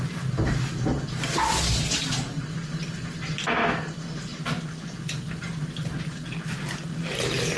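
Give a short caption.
A metal spoon clinking and scraping against a metal pot at irregular intervals as soup is eaten from it, over a steady low hum.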